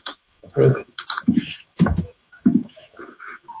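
Several sharp computer clicks, some in quick pairs, over the first two or three seconds, made while clicking to advance presentation slides, with faint low sounds between them.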